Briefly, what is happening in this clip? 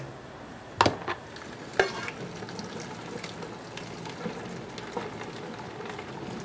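Kitchen food-prep sounds.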